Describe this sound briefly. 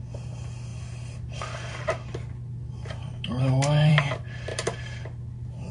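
Handling noise as cables are worked by hand around a solar charge controller.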